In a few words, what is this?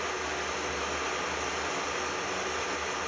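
lathe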